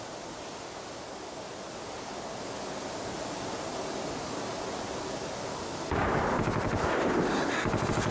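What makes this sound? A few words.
gunfire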